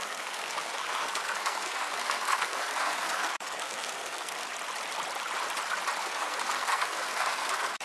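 Steady rushing noise like running water from a stream, with a brief dropout about three seconds in and again near the end, as if a short recording were looping.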